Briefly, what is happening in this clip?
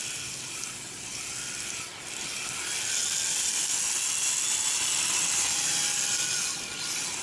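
Electric RC drift car's motor whining, rising and falling in pitch with the throttle, with tyres hissing on asphalt as it slides.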